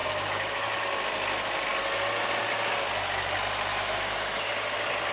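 Mini tractor's engine running steadily as it pulls a trailer loaded with bricks.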